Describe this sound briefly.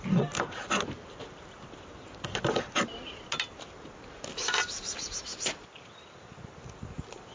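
Large kitchen knife chopping raw quail on a wooden cutting board.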